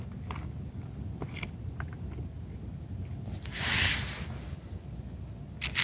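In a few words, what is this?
cat eating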